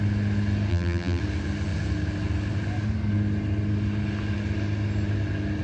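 Steady low hum of an idling vehicle engine, with road traffic.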